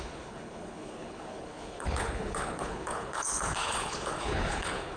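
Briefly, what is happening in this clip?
Table tennis ball ticking off paddles and the table. A few single ticks come first.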